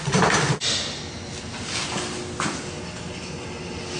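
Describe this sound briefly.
A stiff, hard-to-work closet door being handled. A sharp knock comes first.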